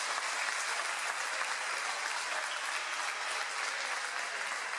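Spectators applauding steadily, a dense unbroken clapping.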